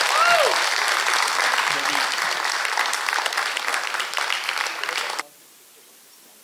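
Audience applauding in an auditorium, the clapping thinning a little, then cut off abruptly about five and a half seconds in.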